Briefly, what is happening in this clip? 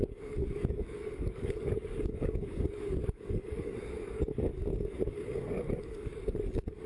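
Wind buffeting the camera microphone while skiing fast downhill, together with skis running and scraping over the groomed snow.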